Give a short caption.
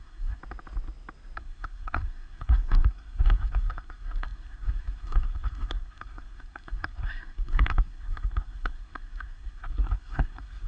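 Mountain bike rattling and knocking over a rough forest singletrack, picked up by an action camera on the rider, with a steady low rumble of wind and tyres underneath.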